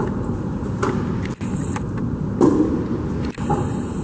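City street ambience: a steady low hum of traffic noise, with a brief louder sound about two and a half seconds in.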